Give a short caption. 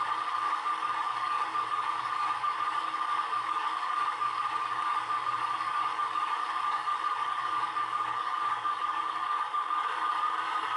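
Soundtraxx Tsunami2 decoder's Alco diesel engine sound played through a small ESU Sugar Cube speaker in an HO-scale model locomotive.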